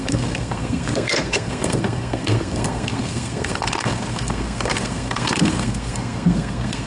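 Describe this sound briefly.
Clear plastic packet crackling in irregular sharp crinkles as it is handled and pulled open by hand, over a steady low hum.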